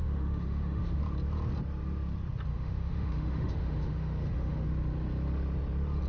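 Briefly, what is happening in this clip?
Motorcycle running while being ridden over a rough unpaved track: a steady, loud low rumble with scattered knocks and rattles.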